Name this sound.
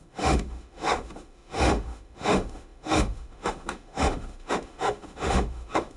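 carving gouge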